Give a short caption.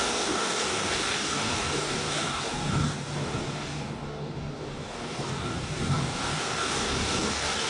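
Tammermatic T700 rollover car wash heard from inside the car: water spraying over the glass and bodywork and the rotating brushes sweeping past, over a steady machine hum with a faint whine.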